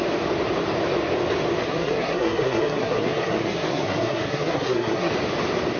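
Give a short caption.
Covered hopper grain cars rolling steadily across a steel truss railroad bridge: a constant, even rumble of wheels and cars on the span.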